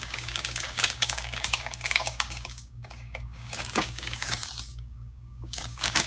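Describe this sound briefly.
Crinkling and tearing of the foil inner wrapper and paper outer sleeve of a Cadbury Dairy Milk chocolate bar as it is unwrapped.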